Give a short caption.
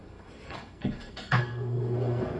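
Scattered footsteps and small knocks and clicks from someone walking into a small bathroom.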